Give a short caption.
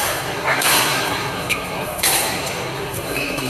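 Badminton rackets striking a shuttlecock in a doubles rally on an indoor court: sharp hits.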